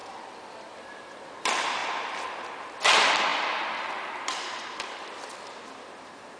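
Badminton rackets striking the shuttlecock in a rally: two sharp cracks about a second and a half apart, the second the louder, each ringing on in the echo of a large hall, then a couple of lighter taps.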